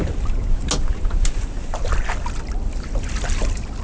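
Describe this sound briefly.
Wind rumbling on the microphone in a small open boat, with scattered light knocks and clicks of fishing tackle being handled.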